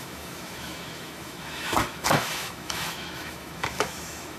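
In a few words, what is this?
knock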